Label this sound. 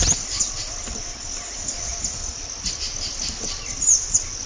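bird wings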